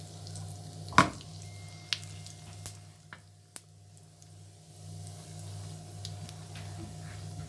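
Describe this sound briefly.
Cumin seeds sizzling and crackling in hot oil for a tempering (baghar), with scattered sharp pops and clicks.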